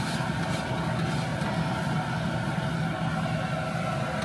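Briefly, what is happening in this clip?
Metal spatulas scraping and chopping fried rice noodles on a steel griddle.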